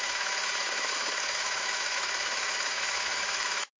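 Steady whirring noise of a small motor, cutting off abruptly near the end.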